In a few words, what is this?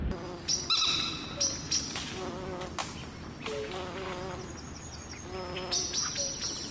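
birds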